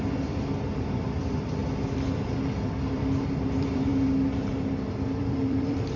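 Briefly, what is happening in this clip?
Food depositing machine and factory machinery running.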